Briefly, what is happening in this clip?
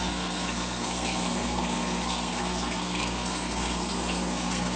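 Aquarium filter running: a steady trickle and splash of water over a constant low hum from the pump.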